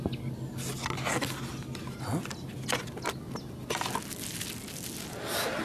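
Cardboard boxes being handled and opened: flaps scraping and rustling, boxes knocking as they are set down, and small foam packing beads rustling as hands dig through them. The sounds come as a string of irregular short scrapes and knocks.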